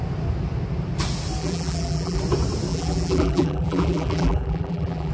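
Hankyu train's air-operated sliding doors closing: a sudden loud hiss of air starts about a second in, the door panels knock shut a little past the middle, and the hiss stops soon after, over the low rumble of the standing train.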